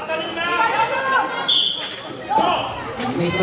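Voices and chatter echo around a sports hall, cut by one short, shrill referee's whistle blast about one and a half seconds in. The whistle stops play for a penalty, two minutes for slashing.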